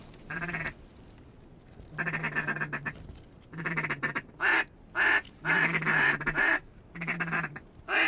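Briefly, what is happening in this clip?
Goose honking and duck quacking in rapid runs of calls, coming in bursts with short breaks.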